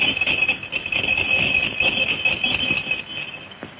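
Sleigh bells jingling in a steady high shimmer, as a horse-drawn sleigh approaches, fading out near the end.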